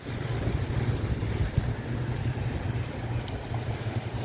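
Wind buffeting the microphone in a steady, choppy low rumble, with surf washing on the beach behind it.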